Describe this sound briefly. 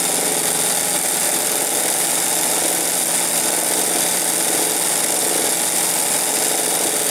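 Industrial zig-zag sewing machine (a 20U) running fast, stitching free-motion embroidery on fabric stretched in a hoop.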